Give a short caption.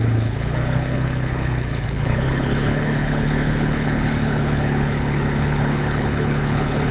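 Off-road vehicle's engine running steadily while driving along a dirt trail.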